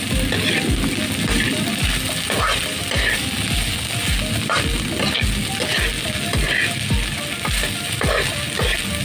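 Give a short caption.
White corn kernels and onion sautéing in a hot pan, sizzling steadily, with frequent sharp clicks and scrapes of metal tongs stirring and turning them against the pan.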